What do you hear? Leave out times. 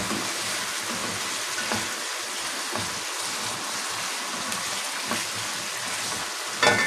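Tomato and spice masala sizzling in oil in a nonstick karahi as a spatula stirs through it.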